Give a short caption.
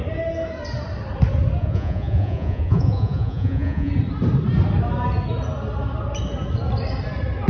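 Indoor volleyball play in a large, echoing gym: sharp smacks of the ball being hit and bouncing, amid players' voices calling out and talking.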